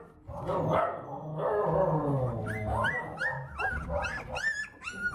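Young puppies, about three weeks old, whimpering, then giving a quick run of about seven short, high yelping cries in the second half, each rising then falling in pitch.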